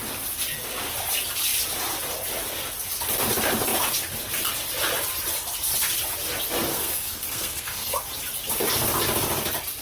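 Water from a garden hose spraying and splashing onto pigs and the concrete floor of their pen, with the pigs grunting; it gets louder for a moment about three and a half seconds in and again near the end.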